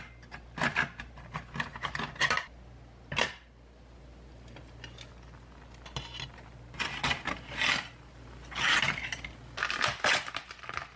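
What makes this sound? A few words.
plastic wrap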